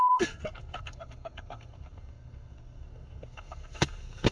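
A half-second censor bleep at the start, then a car idling, heard from inside the cabin, with a fast, even run of faint ticks. Two sharp knocks about half a second apart come near the end.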